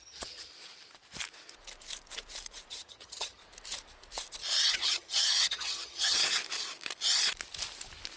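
Repeated scraping, rasping strokes with scattered sharp clicks, the strokes loudest about four and a half to seven and a half seconds in.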